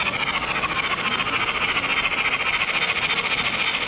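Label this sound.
model train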